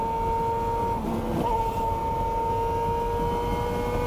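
Yamaha XJ6 inline-four motorcycle engine running steadily at highway speed, heard from the rider's camera with wind and road noise. Its pitch holds nearly level and creeps slightly upward, with a brief break about one and a half seconds in.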